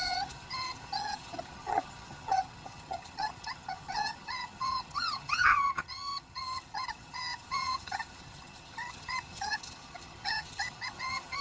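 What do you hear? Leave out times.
Five-week-old puppies yipping and whining in play.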